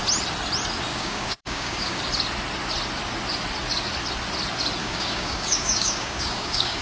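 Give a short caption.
Small birds chirping repeatedly over a steady background hiss.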